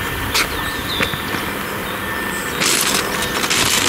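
Footsteps crunching on the gravel ballast of a railway track, a few irregular steps with the loudest crunch about three seconds in.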